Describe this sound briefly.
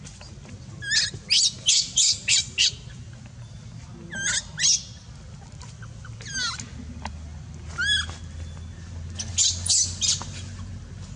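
Infant macaque screaming in distress.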